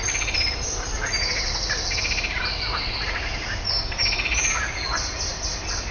Base de sports et loisirs des Quinze sols, Zone de Loisirs des Quinze Sols, Blagnac, France - Ragondins et batraciens à la ripisylve #1
Très rapidement, après avoir posé ce piège à son pour la nuit, la vie sauvage de ce petit paradis de nature (en pleine Métropole toulousaine... sonouillard oblige...) reprend. Il n'aura pas été vain de venir en repérage quelques jours plutôt sans laisser les micros pour décider du meilleur endroit pour le faire. Et, en effet, les petites boules de poils que j'avais entrevu nager en nombre à la surface de l'étang, n'auront pas manqué de faire entendre leurs drôles de voix, pleine de candeur et d'émotion.
Usi Pro (AB) + Zoom F8
France métropolitaine, France, 25 May 2020